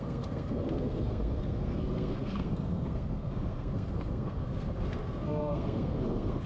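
Wind buffeting the microphone and choppy sea water slapping against a jet ski, over a steady low rumble.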